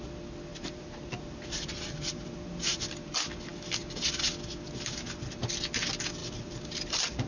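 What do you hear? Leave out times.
Paper-faced foamboard being handled, cut with a snap-off utility knife and taped on a cutting mat.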